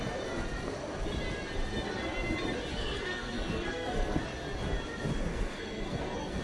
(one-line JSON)
{"title": ":jaramanah: :mazin in the streets I: - twentythree", "date": "2008-10-18 07:29:00", "latitude": "33.49", "longitude": "36.33", "altitude": "673", "timezone": "Asia/Damascus"}